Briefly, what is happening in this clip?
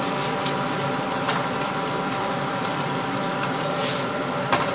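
Hake steak sizzling in a frying pan of hot olive oil, garlic and white wine: a steady sizzle with a few faint crackles, over a steady hum.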